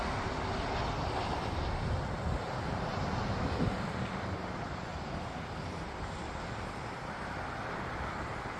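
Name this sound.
jet airliner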